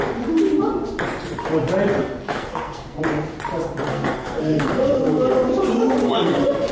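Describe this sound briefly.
Table tennis balls clicking off bats and tables in many quick, irregular strikes from several games at once.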